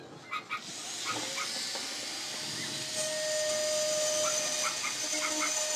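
Handheld mini electric engraving pen grinding into the glass of a bottle, starting about half a second in. It makes a steady hiss, with a thin, steady whine coming in midway.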